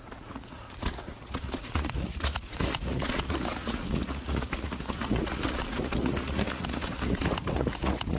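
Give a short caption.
Mountain bike rolling over a dirt trail: a steady tyre and wind noise full of small knocks and rattles from the bike over rough ground.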